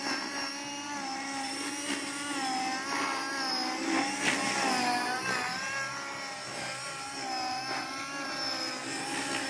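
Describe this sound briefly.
Align T-Rex 600 radio-controlled helicopter in flight, its rotor and drive giving a whine that wavers up and down in pitch as it manoeuvres.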